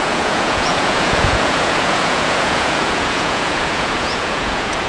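Steady wash of gentle surf on a sandy beach, with a soft low thump about a second in.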